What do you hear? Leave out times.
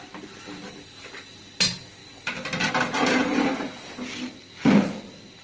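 Scattered knocks, clinks and scrapes of pots and utensils being handled.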